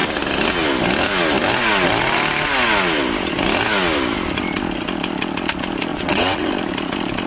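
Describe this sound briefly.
Chainsaw revving up and down over and over.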